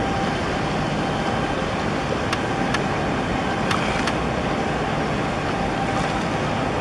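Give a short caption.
Steady drone of a boat engine under water wash and wind noise.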